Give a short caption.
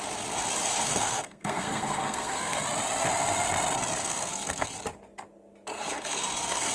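Radio-controlled Mustang model car's motor and gears whirring as it drives over the floor, with pitch glides as it speeds up and slows. The sound drops away briefly several times as it stops and sets off again.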